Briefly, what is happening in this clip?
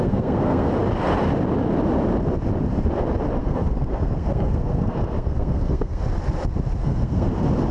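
Heavy wind rush on a rider-mounted camera's microphone at downhill longboarding speed, over the steady rolling noise of longboard wheels on asphalt.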